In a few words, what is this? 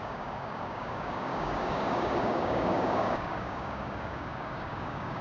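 truck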